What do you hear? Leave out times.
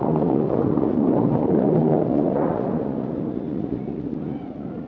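Granite curling stone running down the ice.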